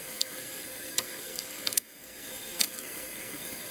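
A few light, sharp clicks and taps, about four in all, from hands and a pocket knife working blue painter's tape at the edge of a 3D printer's metal bed plate, over a steady low hiss. The hiss dips briefly about halfway through.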